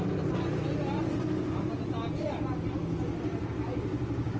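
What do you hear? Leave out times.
An engine running steadily, with indistinct voices talking in the background.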